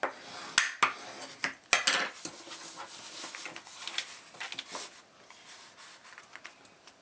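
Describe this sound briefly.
Plastic laminate film rustling and crinkling as hands fold it over a soft cover book and rub it down.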